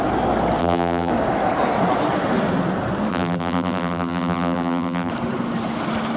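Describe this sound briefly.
Boat engine running steadily at idle, with wind and lapping water on the shore.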